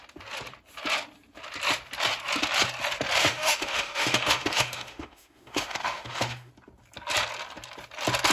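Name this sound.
treat ball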